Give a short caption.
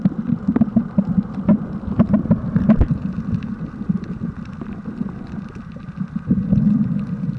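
Water noise picked up by a camera filming underwater.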